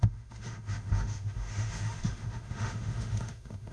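Endoscope camera probe rubbing and knocking lightly against the wood inside an acoustic guitar's body, over a low steady hum, with one sharper knock near the start.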